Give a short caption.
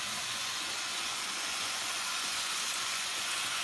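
HO-scale model train, a Märklin V188 diesel locomotive and its string of freight cars, running on the layout's track: a steady rushing hiss of wheels on the rails with a faint motor hum.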